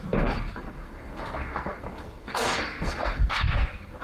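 A few short knocks and scuffs with quiet gaps between them, the loudest about two and a half seconds in and another a second later.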